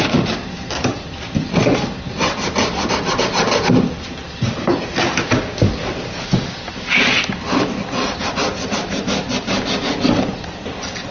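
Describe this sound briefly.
A small metal hand tool scraping and rasping along the dried seam of a molded layered-paper (papier-mâché) head, smoothing the edges, in short, irregular strokes.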